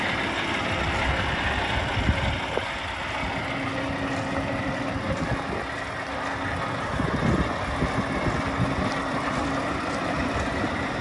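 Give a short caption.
Scania R580 truck tractor's V8 diesel engine running at low revs as the truck moves slowly.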